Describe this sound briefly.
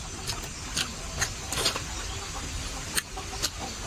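Eating noodle soup: a metal spoon and chopsticks clinking and scraping against a ceramic bowl in a string of short sharp clicks.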